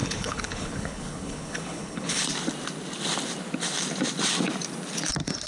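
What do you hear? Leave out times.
Footsteps crunching through dry leaf litter, coming as uneven crackling steps.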